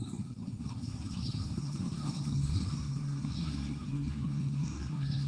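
An engine running steadily with a low, even drone, and a sharp click near the end.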